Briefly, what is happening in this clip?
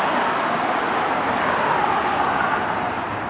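Steady hiss of road traffic.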